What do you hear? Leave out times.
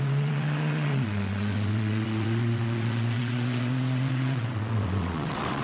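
A 2003 Pontiac Grand Am, cut in half and running on caster wheels at the back, accelerating hard at about 65 mph.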